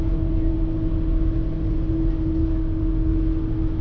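Bus driving, heard from inside the cabin: a steady low engine and road rumble with a constant whine over it.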